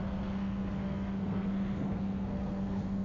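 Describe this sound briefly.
An engine running steadily at one unchanging speed, a constant low drone that holds for the whole stretch.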